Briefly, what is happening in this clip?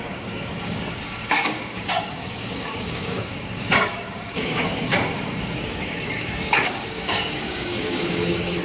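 Steel bars clanking in an automatic bar feeder for hot forging: about ten sharp metal-on-metal knocks at irregular intervals over steady machine noise.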